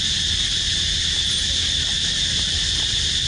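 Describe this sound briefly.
Steady, continuous high-pitched drone of an insect chorus, with a low rumble underneath.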